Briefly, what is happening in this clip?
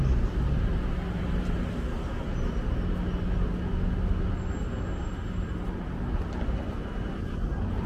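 Street traffic: engines running and tyres on the road.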